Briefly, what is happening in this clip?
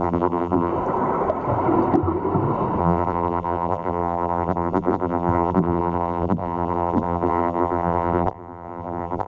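Underwater noise heard through a submerged camera.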